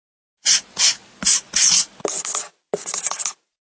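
Marker pen drawing strokes: four separate scratchy strokes a little under half a second apart, then quicker scribbling with small ticks, stopping about half a second before the end.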